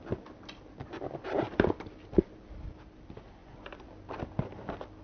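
Scattered light clicks and knocks of a Harley-Davidson Pan America's seat being handled, unlatched and lifted off, with one sharper knock a little before the middle.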